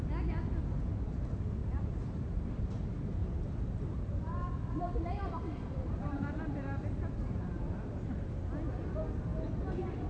berlin, wildmeisterdamm: gropiushaus, innenhof - the city, the country & me: inner yard of gropiushaus
playing kids, worker loads logs on a truck
the city, the country & me: august 3, 2011